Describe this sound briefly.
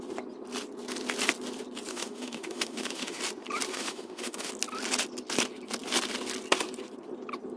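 Thin plastic bag crinkling and rustling as packaged groceries and bottles are packed into it by hand, with many irregular sharp crackles.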